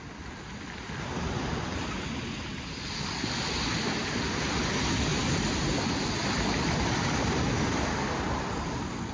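Sea surf breaking and washing on a shingle beach, with wind on the microphone. The wash builds after the first second and eases near the end.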